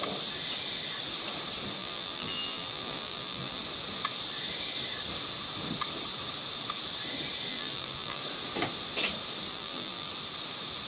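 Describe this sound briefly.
Steady hiss of a recording's noise floor, with a few faint ticks.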